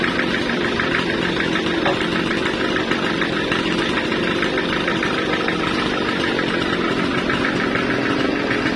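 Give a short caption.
Multi-cylinder diesel engine that powers a sawmill's band saw, running steadily at an even speed.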